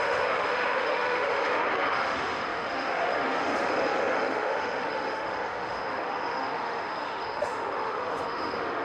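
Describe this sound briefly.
Boeing 777-300ER's GE90 turbofan engines running as the jet lands and rolls out.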